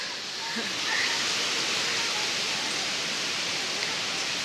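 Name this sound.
stream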